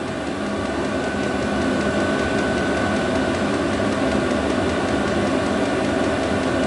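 Vevor 5 kW diesel air heater running at high output before it drops to its regular run cycle: a steady blower-and-burner noise with a steady whine, getting slightly louder over the first couple of seconds, and a faint regular ticking.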